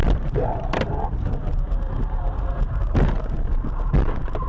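Car on the road: a steady low rumble of engine and tyres, with four sharp knocks scattered through it.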